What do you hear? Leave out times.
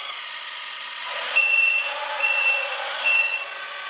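LESU AT60H 1/16 RC articulated dump truck driving.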